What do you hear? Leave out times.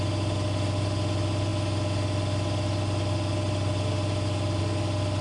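Air compressor running: a loud, steady mechanical drone with a low hum and several constant tones above it.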